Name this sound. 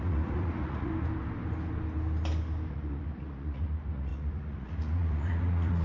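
motorcycle exhaust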